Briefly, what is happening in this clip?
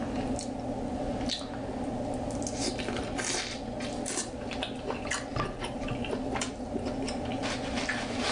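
Close-miked eating sounds of saucy seafood in a coconut curry: wet chewing, smacking and squelching, with scattered clicks and taps, over a steady low hum.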